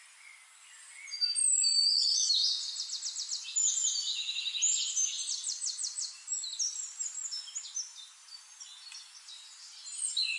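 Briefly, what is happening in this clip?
Songbirds singing.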